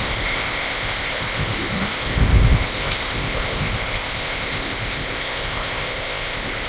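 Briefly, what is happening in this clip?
Steady rain falling.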